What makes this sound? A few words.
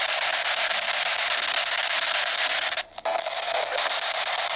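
radio static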